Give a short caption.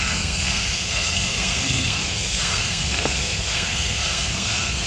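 Steady high-pitched drone of forest insects over a low rumble.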